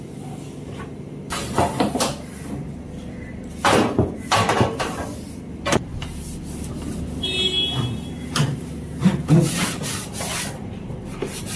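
A cloth rubbing across hard kitchen surfaces in a few short swishing strokes, with a sharp knock about five and a half seconds in and clunks of objects being handled near the end.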